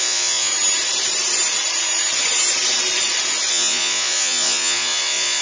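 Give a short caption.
Bajaj Majesty HM01 electric hand mixer running steadily with a high motor whine, its beaters creaming butter and icing sugar in a glass bowl.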